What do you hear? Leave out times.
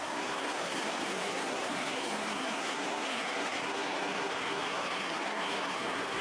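Stormy sea surf breaking on a pebble beach.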